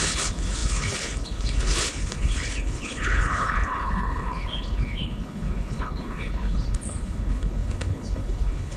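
Wild turkey gobbler gobbling, once about two and a half seconds in and again, louder, near the end; the bird is approaching. Small songbirds chirp faintly between the gobbles.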